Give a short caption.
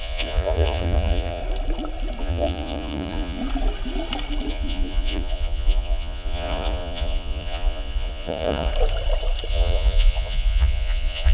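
Muffled underwater water noise as heard by a camera in a waterproof housing: gurgling and sloshing, with several short low thumps.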